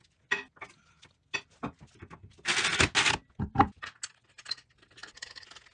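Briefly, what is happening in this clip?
Metal clinks and knocks as a rear brake rotor and caliper are refitted by hand.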